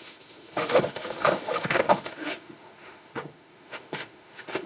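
Packaging being handled: a second or two of crinkling and rustling paper and cardboard from the monitor's box, then a few light taps and knocks.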